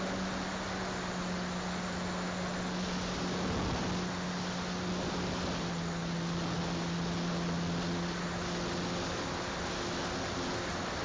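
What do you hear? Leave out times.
Radio-control Extra 330L model airplane's motor and propeller running loudly, heard from the onboard camera with heavy wind rush.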